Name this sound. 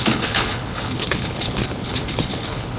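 coin scarf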